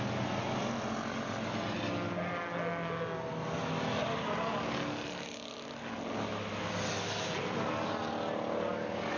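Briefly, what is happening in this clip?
Engines of a pack of enduro stock cars racing on an oval track, several running at once, their pitches rising and falling as the cars accelerate and pass.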